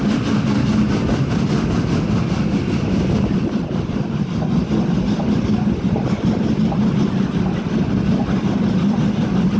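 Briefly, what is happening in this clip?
Steady rumble of a train on the move, heard from aboard one of its coaches: wheels running on the rails.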